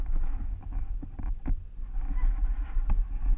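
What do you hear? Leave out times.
Wind buffeting the camera's microphone in an uneven, heavy rumble, with a few sharp knocks from the camera mount being handled.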